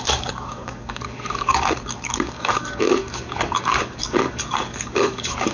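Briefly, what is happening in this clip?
Hard ice being bitten and chewed, a run of irregular crisp crunches and cracks.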